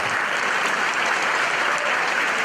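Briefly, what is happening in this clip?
A large audience applauding steadily.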